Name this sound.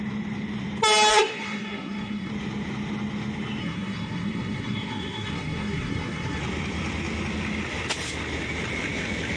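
train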